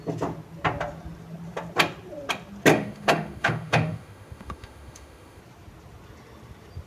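A squirrel on the windowsill just outside the glass making a run of sharp clicks and taps, about ten in three seconds, some with a short ring. The clicks stop a little after halfway.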